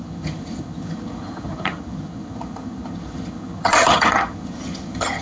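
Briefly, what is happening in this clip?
Tool handling at a soldering bench.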